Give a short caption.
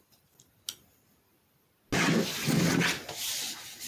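Stiff card pattern pieces rustling and sliding across a cutting mat as they are handled, with a few knocks and one sharp click.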